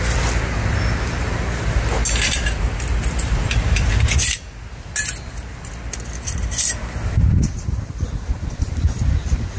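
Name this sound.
wood chopping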